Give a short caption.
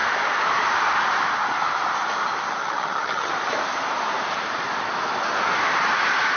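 Toronto Rocket subway trains running on open-air track, the steady noise of their wheels on the rails swelling and easing as two trains pass each other in opposite directions.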